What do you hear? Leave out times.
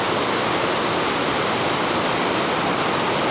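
Whitewater rapids on a rocky river rushing steadily: a loud, even noise of churning water.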